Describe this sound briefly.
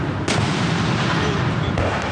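Aerial fireworks shells bursting.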